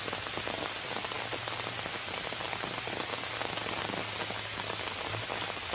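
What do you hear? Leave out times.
Rain falling steadily on leaves and ground, an even hiss with no let-up.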